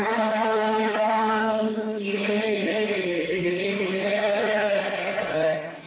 Cârțișoara, Romania - Sunday Mass
Sunday Mass at an Orthodox church in a small village. Recording made with a Zoom h2n.